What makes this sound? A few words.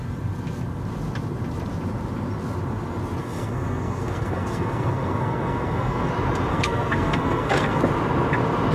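car interior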